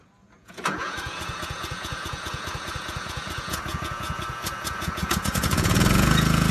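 Riding lawnmower's small petrol engine starting up: it begins suddenly about half a second in with an even chugging that quickens steadily, then catches and runs fast and loud from about five and a half seconds in. The level drops abruptly near the end.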